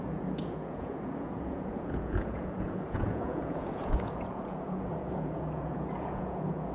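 Cold water sloshing and splashing around a caver as he crawls, lying down, through a tight flooded cave passage. It makes a steady rush of water with a few small knocks.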